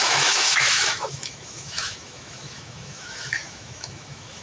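Paper page of a spiral-bound notebook being turned: a rustle lasting about a second, followed by a few faint soft ticks.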